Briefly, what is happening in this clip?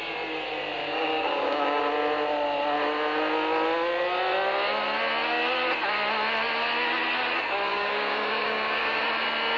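A Grand Prix single-seater's engine heard from the onboard camera, running hard.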